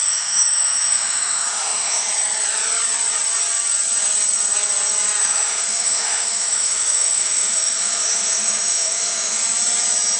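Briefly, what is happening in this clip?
Quadcopter's four brushless motors (MT2213 1100 kV) and propellers buzzing in flight, the pitch shifting up and down as the throttle changes.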